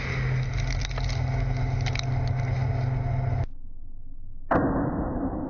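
Tank engine running with a steady low hum under irregular sharp cracks of gunfire. After a brief dropout, a single loud blast goes off close to the tank about four and a half seconds in, followed by a dull rumble that fades.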